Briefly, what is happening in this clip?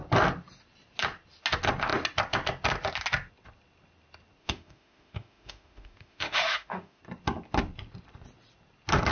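Dozens of small magnetic balls clicking and rattling as fingers push, pull apart and reshape a block of them, with a plastic card pressed between the rows to split off layers. The clicks come in short bursts of rapid ticks with silent gaps between them.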